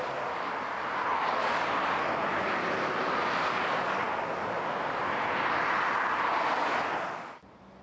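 Road traffic on a dual carriageway: cars, vans and lorries passing at speed in a steady rush of tyre and engine noise. It cuts off abruptly about seven and a half seconds in, leaving a much quieter steady background.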